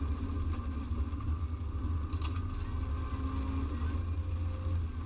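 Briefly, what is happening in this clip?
Subaru Impreza rally car's flat-four engine heard from inside the cabin: a loud, heavy rumble whose pitch rises several times as the car accelerates.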